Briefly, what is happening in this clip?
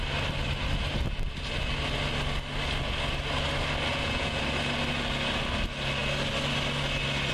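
Kubota 1.5-litre three-cylinder diesel engine of a Hustler 3400 front-deck mower, running at a steady speed as the mower drives across the lawn.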